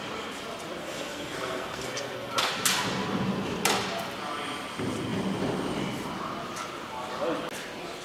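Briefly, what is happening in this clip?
Men talking indistinctly while they manhandle a heavy metal aircraft tailplane, with occasional knocks and thuds as it is shifted into place.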